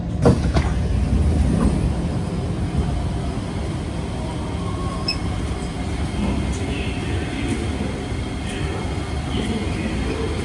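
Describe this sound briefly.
Kawasaki C151 metro train standing at a platform, its equipment giving a steady hum with a few held tones.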